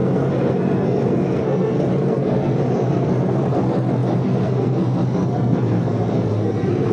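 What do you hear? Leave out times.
Boeing B-17 Flying Fortress's Wright Cyclone nine-cylinder radial engines running on the ground, a steady, loud propeller drone.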